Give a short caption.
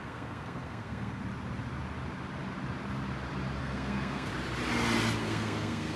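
City street traffic: car engines running and tyres on the road.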